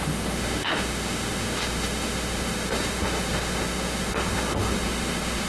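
A few faint, scattered clicks and taps of trading cards being handled, the sharpest about half a second in, over a low steady hum.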